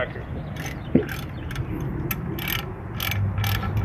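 Hand ratchet wrench clicking in repeated short strokes as bolts are turned into a coilover strut's bracket, about three clicks a second.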